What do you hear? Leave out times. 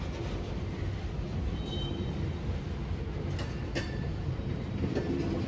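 Freight train moving through a rail yard.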